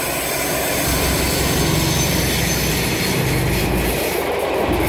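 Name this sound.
freight train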